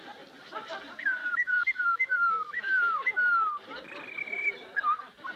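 A man whistling a bird call through pursed lips: a run of about six short notes, each flicking up and then sliding down, followed by one longer, higher held note and a few quick chirps near the end.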